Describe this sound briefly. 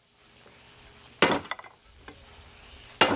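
A large hammer striking red-hot steel bars on an anvil to forge-weld them together.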